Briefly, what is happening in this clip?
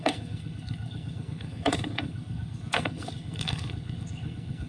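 Five sharp, short cracks at irregular intervals: small snail shells being broken by hand against hard ground.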